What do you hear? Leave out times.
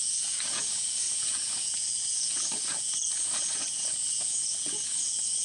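Steady chorus of night insects, mostly crickets, chirring in several high bands.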